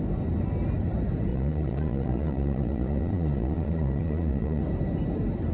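Steady low rumble of a twin-jet airliner's engines and rushing air heard inside the cabin during the climb after takeoff, with a faint high steady whine.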